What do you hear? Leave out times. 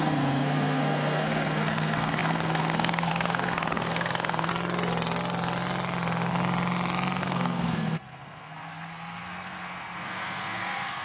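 GAZ-66 military truck's V8 petrol engine running under load as the truck pushes through mud and snow, a steady engine note whose pitch wavers slightly.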